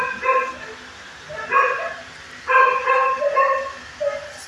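A dog barking in short runs: a quick burst of barks at the start, a single bark about one and a half seconds in, then another run of barks about two and a half seconds in and one more near the end.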